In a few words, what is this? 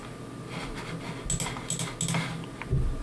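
computer mouse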